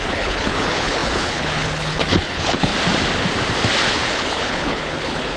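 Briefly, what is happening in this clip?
Open-sea ambience heard from a small boat: waves washing and wind buffeting the microphone, with a few sharp knocks.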